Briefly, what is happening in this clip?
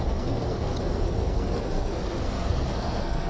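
Heavy monsoon rain and wind heard from inside a vehicle: a steady rushing noise over a low rumble.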